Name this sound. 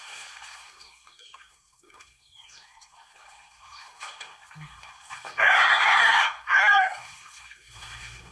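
rooster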